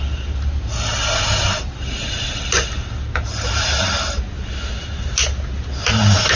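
A man breathing heavily and audibly close to the microphone, a slow breath every couple of seconds. Several sharp clicks of handling parts come between the breaths, the loudest about three seconds in and a pair near the end.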